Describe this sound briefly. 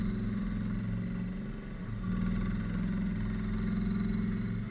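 Engine of an Avant 218 compact articulated loader running at a steady, constant speed while the loader grades soil.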